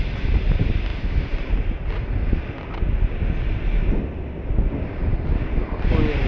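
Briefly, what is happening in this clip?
ER2R electric multiple unit running at speed, heard from inside the carriage: loud, steady running noise from the wheels and rails, with repeated clicks of the wheels over the rail joints.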